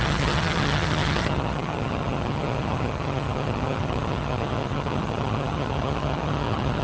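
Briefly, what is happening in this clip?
Alpine mountain stream rushing over rocks, a loud steady hiss of white water.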